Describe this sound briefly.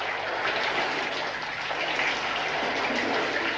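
Water splashing and rushing steadily in a narrow cave passage as mud-covered cavers work their way through liquid mud. Their muffled voices come through at times.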